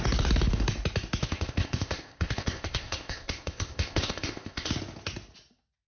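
Homemade 3D-printed 180cc single-cylinder four-stroke engine on a start attempt, firing in a fast string of sharp pops for about six seconds, faltering briefly twice, then stopping.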